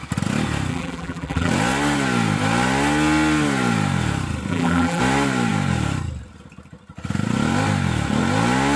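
Bajaj Pulsar NS200's single-cylinder engine revved again and again through its underbelly exhaust, the pitch rising and falling with each throttle blip. Its level drops briefly about two-thirds of the way through before the final rev.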